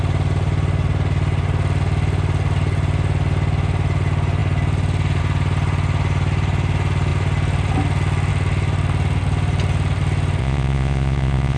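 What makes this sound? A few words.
sawmill engine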